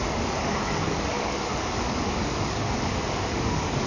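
Steady, unbroken rush of water from water-park features, falling and flowing water with no single event standing out.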